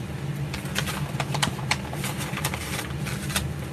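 Magazine paper being handled: light, irregular clicks and crackles as glossy pages are smoothed, shifted and folded over.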